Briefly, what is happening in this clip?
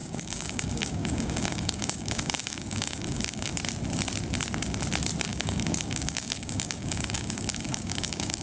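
Bonfire of freshly pruned green olive branches, the leafy twigs burning with a dense, continuous crackling and popping.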